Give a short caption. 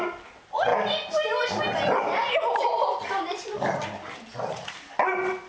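Eight-week-old Barbet puppies barking and yipping in play, mixed with children's squeals and laughter, in several loud bursts.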